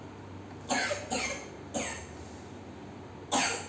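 A person coughing: three short coughs close together about a second in, then one more near the end.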